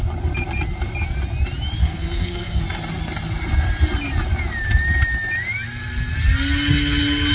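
Wind buffeting the microphone in gusts, with a few thin gliding whistles. Near the end a buzzing tone joins in and rises in pitch.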